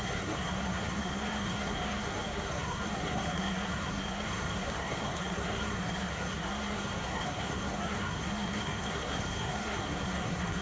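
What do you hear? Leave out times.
Vestel CMI 9710 front-loading washing machine in its spin cycle at 800 rpm, running with a steady hum and a low throb that do not change.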